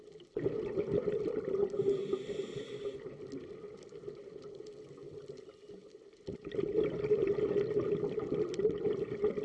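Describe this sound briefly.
Scuba diver breathing through a regulator underwater.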